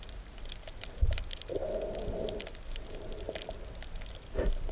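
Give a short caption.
Muffled underwater noise picked up by a GoPro Hero3+ in its waterproof housing: water gurgling and sloshing, broken by irregular knocks and bumps.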